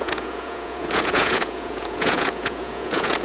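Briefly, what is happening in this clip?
Vacuum cleaner running through its hose with a steady whine, while confetti and clumps of fluff are sucked up with a rapid, irregular clatter of pieces hitting the hose and nozzle.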